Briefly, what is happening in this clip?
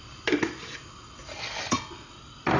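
Kitchen handling sounds at a stainless steel mixing bowl: irregular taps, clinks and knocks of a utensil and containers.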